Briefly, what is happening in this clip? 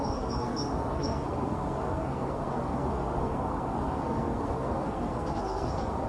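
Kingfisher calling.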